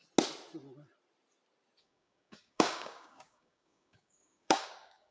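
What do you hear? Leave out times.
Axe chopping into wood to split firewood.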